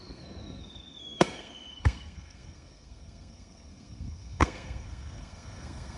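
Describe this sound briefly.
Aerial firework shells bursting in a rapid series.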